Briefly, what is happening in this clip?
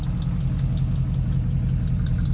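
Chevrolet squarebody pickup's engine running at low speed as the truck backs slowly over the ground, a steady exhaust rumble that grows louder as the truck comes close and passes overhead.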